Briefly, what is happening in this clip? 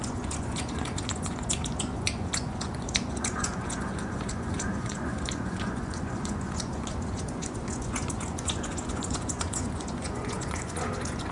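Opossums eating yogurt: a steady stream of small wet smacking, licking and chewing clicks.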